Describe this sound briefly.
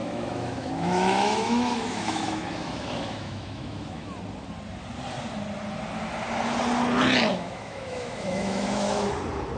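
Sports cars accelerating away from a standing start one after another, each engine revving up in rising runs.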